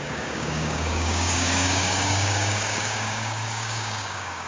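A car driving past, growing louder to a peak about two seconds in and then fading away.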